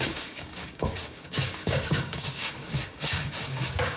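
Silicone spatula scraping and folding tortilla dough and loose flour around a stainless steel bowl: a run of irregular rubbing, scraping strokes, working a little extra flour into dough that is too soft.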